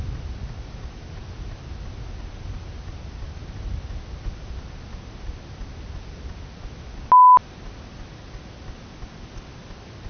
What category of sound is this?
Soundscapes > Nature